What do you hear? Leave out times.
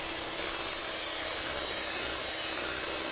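Electric hand mixer running at a steady speed, its beaters whirring through thick pumpkin pie filling in a stainless steel bowl.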